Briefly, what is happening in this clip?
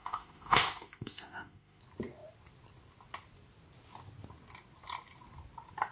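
Light metallic clicks and clinks from the small parts of a die-cast metal model tipper trailer being handled: its tipping chains and locking pin being worked loose.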